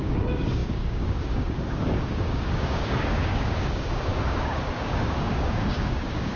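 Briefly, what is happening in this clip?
Steady sea surf on a beach, with wind buffeting the microphone.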